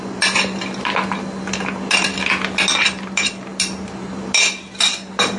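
Frozen falsa berries clattering into a blender jar as they are tipped off a ceramic plate, with a metal spoon scraping and tapping against the plate: a run of irregular sharp clicks and clinks.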